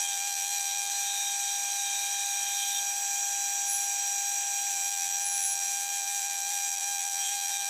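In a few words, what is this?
lathe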